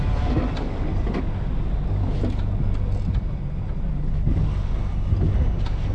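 Outboard motor running steadily at low speed, mixed with wind buffeting the microphone and sea water washing around the boat.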